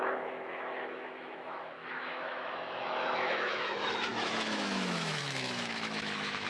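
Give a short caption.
P-51 Mustang's Merlin V-12 engine and propeller running through a pull-up.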